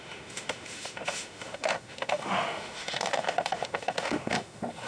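Handling noise: a run of sharp clicks and light rattles, sparse at first and densest in the second half.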